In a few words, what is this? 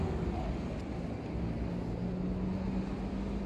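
traffic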